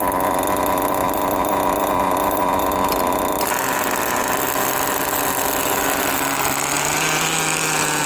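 Small nitro glow engine of a radio-controlled touring car idling during break-in, running rich and rough and close to stalling. The idle is set high to keep it running. The sound shifts slightly about three seconds in.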